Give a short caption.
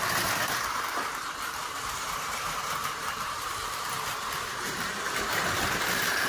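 Two battery-powered Tomy Plarail toy trains, one of them the MSE Romance Car, running on plastic track. Their small motors and gears make a steady buzzing whir that starts suddenly as they are set off.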